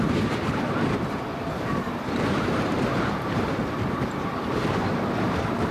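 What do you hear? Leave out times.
Wind buffeting the microphone in gusts, over the distant rumble of the Antonov An-124's four turbofan engines as the jet climbs away.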